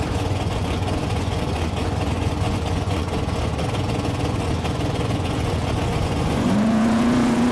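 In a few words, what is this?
drag car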